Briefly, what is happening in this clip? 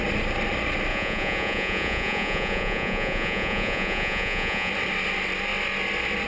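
Vintage dirt-track stock car's engine running hard at racing speed, heard from inside the open cockpit, loud and steady throughout.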